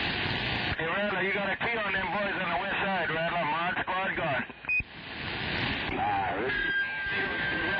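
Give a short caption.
CB radio receiver on 27.025 MHz playing a long-distance skip channel: loud hiss and static with faint, garbled voices fading in and out.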